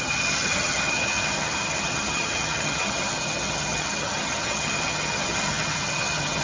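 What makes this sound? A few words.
machine noise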